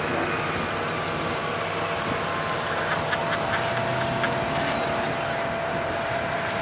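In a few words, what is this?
insect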